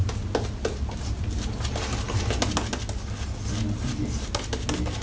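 Boar-bristle shaving brush working lather over the face close to the microphone: a steady wet scrubbing full of small crackling clicks.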